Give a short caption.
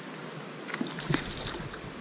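Irregular soft knocks and rustles of a person moving on a muddy creek bank and handling a fishing rod.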